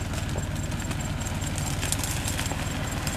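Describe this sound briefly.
A 4x4 SUV's engine running with a steady low rumble as the vehicle crawls slowly through tall grass.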